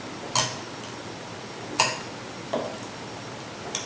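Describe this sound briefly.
Needle-nose pliers crimping a turkey mouth call's metal frame down over its latex reeds on a hand jig.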